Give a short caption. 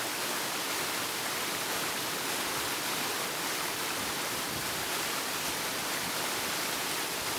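Waterfall rushing: a steady, even wash of falling-water noise that holds level throughout.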